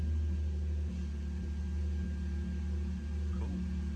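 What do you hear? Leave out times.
Hyundai Genesis Coupe 3.8 V6 engine idling steadily just after starting, on its first run after a timing chain replacement, heard from inside the cabin.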